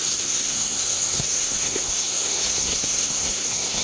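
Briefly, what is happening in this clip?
Band sawmill blade cutting lengthwise through a teak log: a steady, high-pitched squealing whine over the running saw.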